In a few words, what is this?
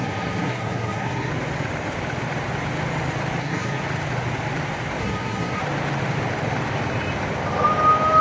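road traffic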